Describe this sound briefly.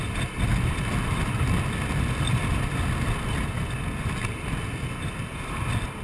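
Wind buffeting the microphone over the hum of a Honda Forza 125 scooter's single-cylinder engine while riding.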